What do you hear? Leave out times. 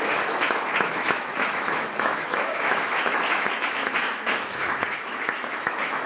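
Audience applauding.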